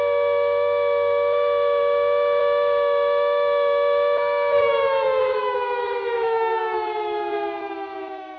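Siren sample triggered from the Numark Scratch mixer's Serato sampler: a steady siren tone that, about halfway through, slides down in pitch and fades away.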